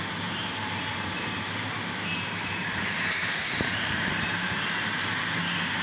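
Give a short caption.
Automatic stick ice cream production machine running: a steady mechanical clatter and hiss from its mould conveyor and pneumatic mechanisms.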